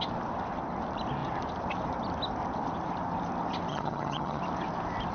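Many ducks quacking together in a steady, dense chorus, with short high chirps of small birds scattered through it.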